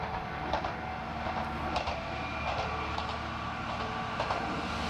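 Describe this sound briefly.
KiHa 2400 diesel railcar approaching and passing.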